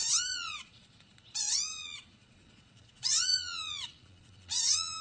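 Silver tabby kitten meowing four times, about one and a half seconds apart, with high, thin calls that each rise and then fall in pitch.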